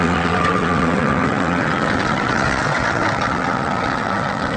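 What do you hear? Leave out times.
Large farm tractor's diesel engine running steadily under load as it pulls a subsoiler through the soil.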